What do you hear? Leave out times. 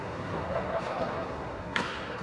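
Ice hockey play in an indoor rink: skates and sticks on the ice over the echoing hall's steady noise.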